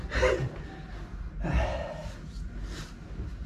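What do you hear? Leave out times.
A man breathing hard after finishing a set of push-ups.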